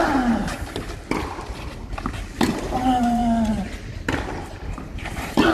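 Tennis rally on clay: a serve and four more racket strikes on the ball, about one every one and a half seconds. The near player's three shots each come with a loud grunt; the far player's two hits sound fainter.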